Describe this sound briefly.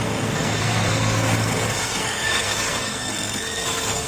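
Electric RC model helicopter (a Shuttle) in flight: the steady high whine of its electric motor and gears over the whir of the rotor blades.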